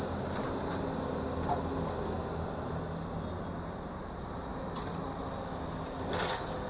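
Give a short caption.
Doosan wheeled excavator's diesel engine running steadily under load as the machine digs and swings its boom.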